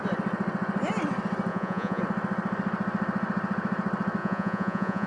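Small fishing boat's engine running steadily under way, with a fast, even putter.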